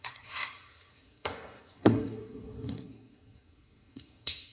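Plastic clicks, knocks and rubbing as a spring airsoft pistol's magazine is handled for loading with BBs. The loudest knock comes just under two seconds in, and a sharp clack comes near the end.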